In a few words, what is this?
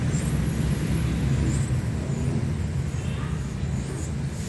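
vehicle engine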